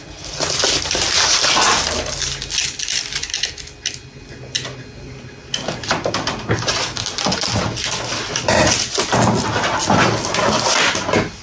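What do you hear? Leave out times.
Rustling and scraping of a self-adhesive Velcro strip being handled, peeled and pressed onto a galvanized sheet-metal plate, in several spells with a few sharp knocks of the strip and sheet on the wooden bench.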